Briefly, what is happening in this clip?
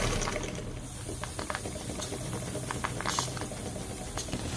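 Small Wilesco 'bitsa' compound model steam engine, two cylinders, running on steam from its boiler: a fast mechanical rattle of pistons and crank with a steam hiss. It gets markedly louder.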